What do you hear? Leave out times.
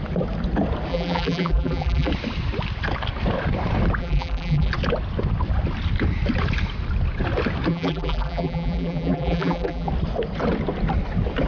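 Small waves slapping and splashing irregularly against the hull of a Sea-Doo GTX jet ski, over a steady low rumble of wind on the microphone.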